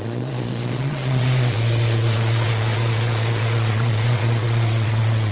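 Jet ski engine running steadily at low speed, a constant low drone that gets a little louder about a second in.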